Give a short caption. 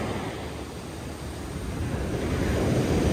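Sea waves washing in as surf.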